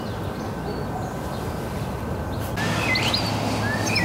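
Outdoor ambience: a low, steady background hiss with a few faint bird chirps, mostly in the second half.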